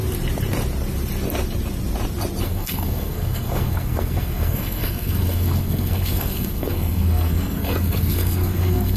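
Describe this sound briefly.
Close-up eating sounds of a person eating rice and lentil dal by hand: chewing and mouth noises with many small wet clicks, and the squish of rice being mixed into dal with the fingers.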